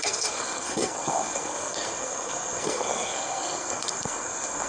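A handful of light knocks and clicks as small pieces of wood are handled and fed into a small wood-burning camp stove, over a steady high drone of insects.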